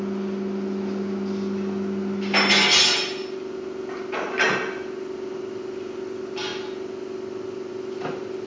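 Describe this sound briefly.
Air-powered tyre changing machine at work: a steady machine hum.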